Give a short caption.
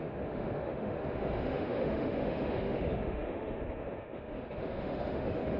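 Surf breaking and washing up the beach right beside the microphone.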